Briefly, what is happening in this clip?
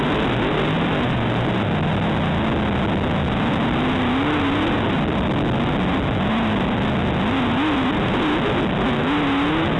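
Dirt modified race car V8 engine at racing speed, very loud throughout, its pitch rising and falling again and again as the throttle opens and lifts.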